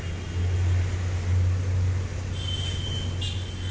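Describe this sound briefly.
Road traffic.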